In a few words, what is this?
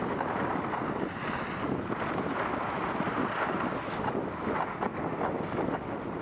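skis on snow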